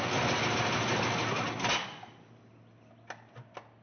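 Chevy truck engine, just converted from throttle-body injection to a carburetor and primed with a spray down the carb, cranking and catching briefly. It stops abruptly about two seconds in, starved of fuel. A few light clicks follow near the end.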